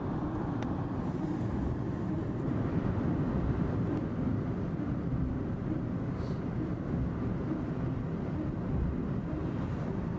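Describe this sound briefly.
Car interior noise while driving: a steady rumble of engine and tyres on the road, heard from inside the cabin.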